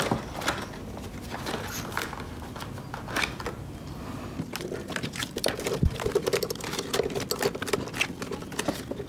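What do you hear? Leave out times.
Paper prop banknotes and envelopes being handled.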